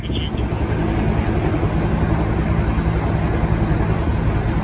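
A fire water tender's diesel engine idling with a steady low hum.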